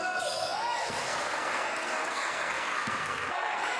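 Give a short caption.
Basketball dribbled on a wooden gym floor, with indistinct voices of players and spectators in the echoing gym.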